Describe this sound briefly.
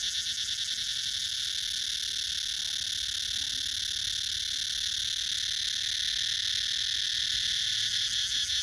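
Cicada singing.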